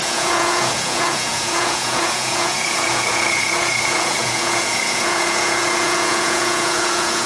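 Wood lathe running and cutting a spinning wooden blank: a steady hiss of wood chips over the motor's hum. A faint pulsing about twice a second comes through in the first half, and a high steady whine joins in the middle.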